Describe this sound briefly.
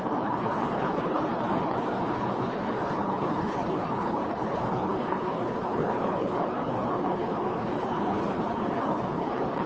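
Steady road and engine noise of a car cruising at speed, heard from inside the cabin, with a faint steady hum and a few faint ticks.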